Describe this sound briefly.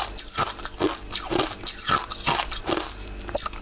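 Crushed matcha ice crunching between the teeth as it is bitten and chewed, many crunches in quick succession.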